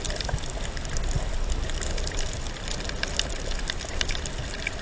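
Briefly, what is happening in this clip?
Underwater sound picked up by a snorkeler's camera.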